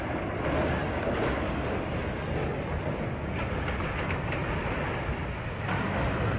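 A ship's steel bow grinding into the hull of a partly scrapped ship: a loud, continuous heavy rumble of colliding steel.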